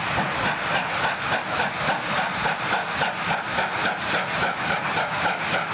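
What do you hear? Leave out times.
Streamlined C38 class Pacific steam locomotive 3801 getting under way.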